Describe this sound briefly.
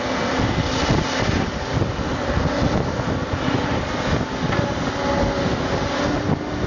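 A steady engine drone with a faint hum, under gusts of wind on the microphone and a few scattered knocks.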